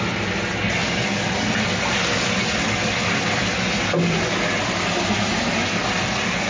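Handheld shower sprayer running steadily onto a wet dog's coat, rinsing out conditioner, then shut off right at the end. A short pitched squeak about four seconds in.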